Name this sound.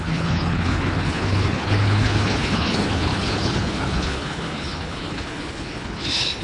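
vehicle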